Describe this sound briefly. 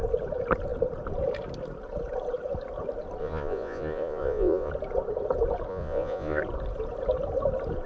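A fast-flowing creek heard underwater through a camera's waterproof housing: a muffled, low rush with gurgles and many small crackling ticks.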